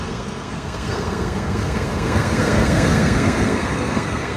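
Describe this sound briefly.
Small sea waves breaking and washing up a sand beach.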